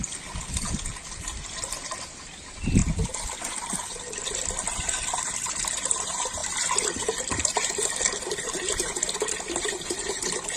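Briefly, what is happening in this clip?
Buttermilk left over from churning butter, trickling steadily from a hose into a steel pot.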